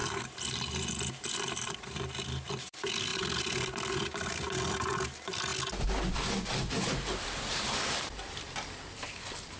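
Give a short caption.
A hand tool rubbing and scraping over a laptop keyboard's thin metal backplate as residue is cleaned off it, in uneven strokes.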